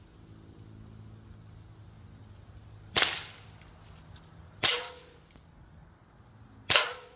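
Three sharp shots from an Umarex Glock 17 Gen3 CO2 blowback BB pistol, about two seconds apart. The second and third are followed by a brief metallic ring, typical of a steel BB striking a metal can.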